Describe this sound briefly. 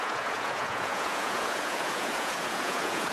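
Steady rushing of water tumbling over rocks in a rapid.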